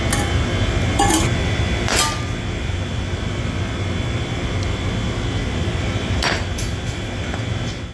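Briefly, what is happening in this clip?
A few light clicks and knocks of tongs and a steel thermos over a steady background hum.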